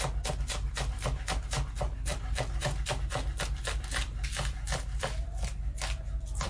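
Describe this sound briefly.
Knife chopping scallion, onion and other seasonings on a cutting board.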